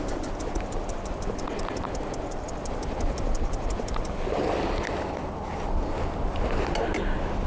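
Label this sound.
pepper dispenser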